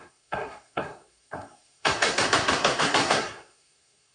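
Hand masher striking ground meat in a skillet to break it up so it will brown: four knocks about half a second apart, then a fast run of quick strikes for about a second and a half, and one last knock near the end.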